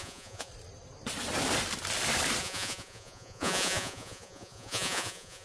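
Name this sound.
chopping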